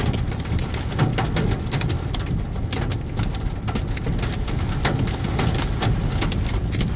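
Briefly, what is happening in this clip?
Heavy rain pelting the windshield and roof of a moving car, a dense patter with many sharp taps, over the car's steady low road noise.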